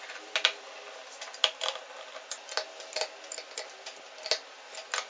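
A socket tool making irregular sharp metallic clicks and ticks as the bolts of a Bajaj Platina 100 crankcase are tightened in a criss-cross pattern.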